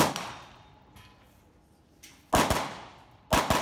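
Carbine gunshots: a single shot, a pause of about two and a half seconds, another shot, then a quick pair near the end, each trailing off in echo.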